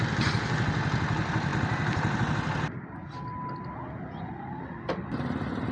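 Road vehicle engine idling with a steady low throb. About two and a half seconds in it drops to quieter background with a faint high tone, and a hum returns near the end.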